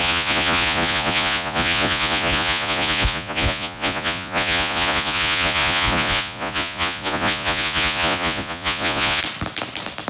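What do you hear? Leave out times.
Ground fountain firework spraying sparks with a steady hiss.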